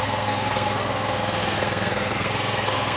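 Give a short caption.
Petrol walk-behind rotary tiller (mini power tiller) running steadily under load as its tines churn through the soil.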